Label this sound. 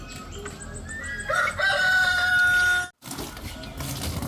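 rooster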